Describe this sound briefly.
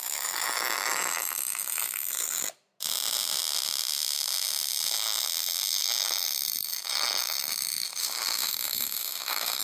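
MIG welding arc crackling steadily as beads are laid on a steel truss on a Dana 60 axle housing.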